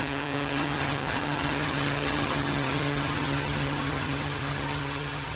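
Filling-station fuel dispenser running as diesel is pumped into a vehicle's tank: a steady hum with a rushing hiss of flowing fuel, slowly fading.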